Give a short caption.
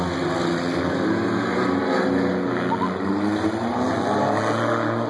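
Several old stock cars' engines running and revving together on a dirt figure-8 track, their pitches rising and falling as the cars accelerate and slow through the turns.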